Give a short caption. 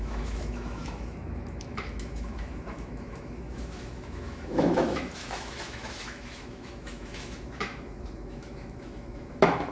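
Electric potter's wheel running with a steady hum and low rumble while wet clay is pressed and shaped by hand. Scattered sharp knocks and clunks are heard.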